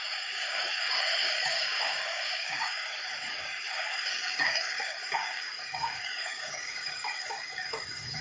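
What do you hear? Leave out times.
Beef rib meat sizzling on a hot iron griddle, a steady hiss with spitting, crackling pops.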